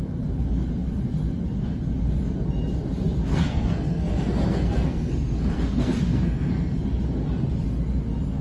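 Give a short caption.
Passenger railcar running along the track, heard from inside the coach: a steady low rumble of wheels on rail.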